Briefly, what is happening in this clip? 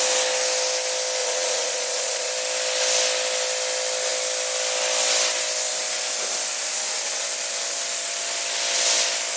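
Pressure washer running, its water jet hissing steadily against a car's wet paint and glass, with a steady hum from the machine under the spray. The hiss swells briefly several times as the jet sweeps across the panels.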